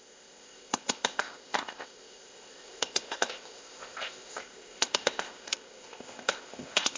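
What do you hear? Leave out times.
Wooden mallet striking a steel chisel to chop mortises into a wooden board: sharp knocks in quick runs of several blows, with short pauses between the runs, over a faint steady hum.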